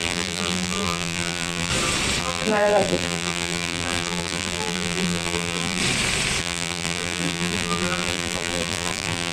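Pieces of mutton sizzling steadily in oil in a pan, with spice powder sprinkled over them. A few light clicks come near the end.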